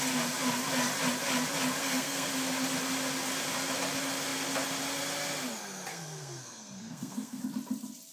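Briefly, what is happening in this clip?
Vitamix blender blending a thick avocado, tomato and hemp-seed dressing: a few scattered knocks.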